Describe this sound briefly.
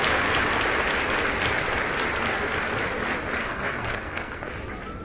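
A roomful of children clapping.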